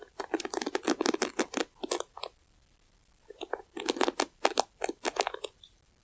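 Wooden-pinned bamboo hairbrush worked close to the microphone, its pins scratched and rubbed in two runs of rapid scratchy clicks. The second run starts about three and a half seconds in.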